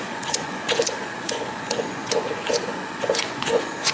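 Pages of a paper sticker pad being flipped quickly by hand, a soft faint flick at each page turn, about two or three a second.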